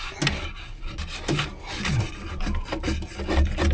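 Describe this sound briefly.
Rubbing and scraping sounds with many scattered knocks and clicks.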